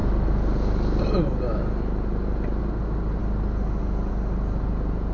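Congested street traffic: a steady low rumble of idling engines. A short voice-like call comes about a second in.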